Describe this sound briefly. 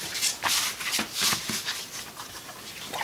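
Sheet of faux leather being unrolled and smoothed flat by hand, with irregular rustling and soft crinkling and tapping of the material.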